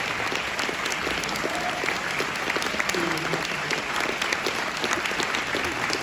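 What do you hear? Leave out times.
Audience applauding: many hands clapping steadily, with a few voices heard faintly over the clapping.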